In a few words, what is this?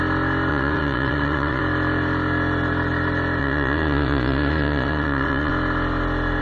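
ATV engine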